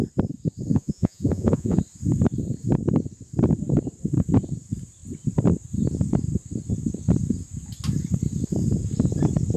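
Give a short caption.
Wind buffeting the microphone in loud, gusty, irregular rumbles, over a faint steady high-pitched drone.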